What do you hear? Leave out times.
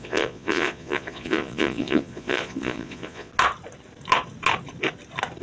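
Close chewing and crunching of dry white chalk chunks.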